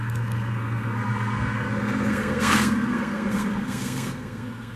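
Electric drive motor of a 1920s Wade bench lathe running with a steady low hum, easing off in the last couple of seconds. There is a brief hiss a little under three seconds in.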